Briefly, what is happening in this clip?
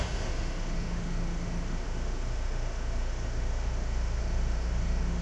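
Sangi Railway 101-series electric railcar (KuMoHa 106) heard from inside: a steady rumble of wheels and motors with a few unchanging hum tones.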